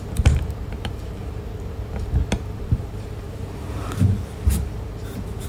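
A handful of light, irregular clicks and taps from handling, the sharpest about half a second in, over a faint steady room hum; the sewing machine is not running.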